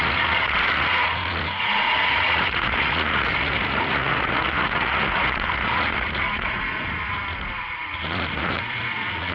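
Demolition derby compact car's engine revving up and down, heard from inside the cabin. The pitch swings twice, once about one and a half seconds in and again in the last few seconds, over a constant loud rattle and roar.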